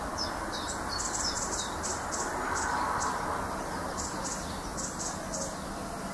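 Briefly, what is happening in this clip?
House martins chirping at their mud nest: short, high calls come in quick runs throughout, over a steady low background noise.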